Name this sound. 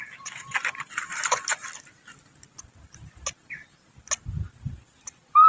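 baby monkey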